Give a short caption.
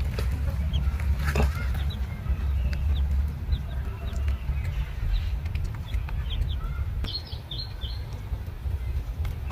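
Baby chick peeping.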